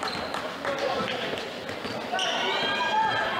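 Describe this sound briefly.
Basketball being dribbled on a hardwood gym floor during live play, with sneakers squeaking and voices of players and spectators carrying in the large gym.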